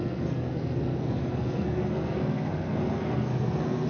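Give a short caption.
Metra commuter train of bilevel passenger cars rolling past, its wheels rumbling and clacking on the rails.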